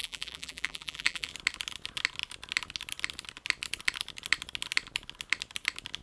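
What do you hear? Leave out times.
Typing on a Monokei KFE CE custom mechanical keyboard with lubed and filmed Cherry MX Black linear switches, a polycarbonate plate and GMK doubleshot ABS keycaps.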